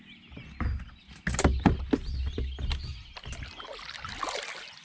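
Paddle and gear knocking and thudding against a plastic sit-on-top fishing kayak hull in a run of irregular knocks, then a softer hiss near the end.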